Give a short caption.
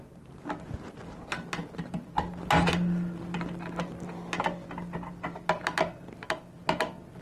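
Light metallic clicks and taps as a steel snap ring is worked into the rear servo bore of a 48RE automatic transmission's aluminium case, seating the rear servo spring retainer. The clicks come irregularly.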